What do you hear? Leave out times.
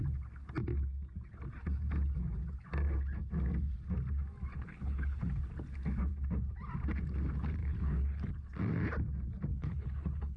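Sea water slapping and sloshing against a surf kayak's plastic hull in choppy water, in many irregular splashes over a heavy, steady low buffeting on the microphone.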